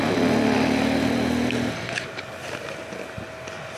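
Dirt bike engine running at a steady idle, then cutting out abruptly about two seconds in, with a couple of light clicks around the cut-off.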